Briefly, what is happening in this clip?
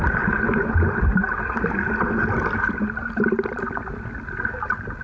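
Muffled sound of sea water moving around a camera held underwater, with frequent irregular low thumps as water and the swimmer's movements knock against it.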